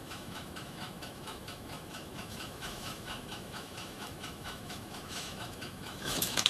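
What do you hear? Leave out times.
Steady ticking of a clock, with a few brief clinks and scrapes of a paintbrush dipped and tapped in a small cup.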